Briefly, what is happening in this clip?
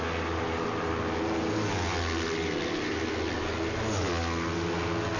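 Racing motorcycles passing at speed on a circuit's main straight, their high-revving engines loud throughout, the pitch dropping several times as bikes go by.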